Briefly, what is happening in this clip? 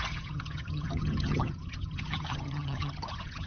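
Shallow muddy water splashing and sloshing as fish are grabbed by hand and thrash in the mud.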